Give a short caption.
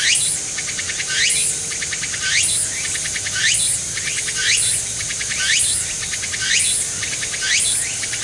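Tsukutsukuboshi cicada (Meimuna opalifera) singing.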